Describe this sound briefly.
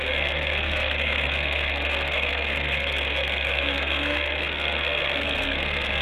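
Electric motors and propellers of a small radio-controlled aircraft, heard through its onboard camera's microphone: a loud, steady whine and drone with no breaks as it lifts off the grass and climbs.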